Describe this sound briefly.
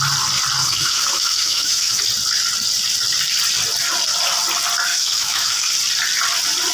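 Marinated torpedo scad pieces sizzling in hot oil in an aluminium kadai: a steady frying hiss that slowly eases as it goes on.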